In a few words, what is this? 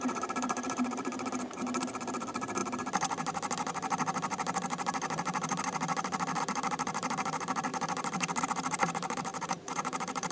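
metal file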